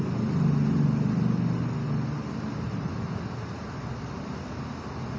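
A low voice quietly murmuring a recitation during the first two seconds or so, over a steady low room hum that carries on alone afterwards.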